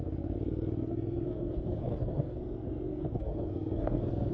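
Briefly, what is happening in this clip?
Honda NC700's parallel-twin engine riding a dirt road, its pitch climbing in several stretches and dropping back between them as the throttle is eased or gears change, over many small knocks.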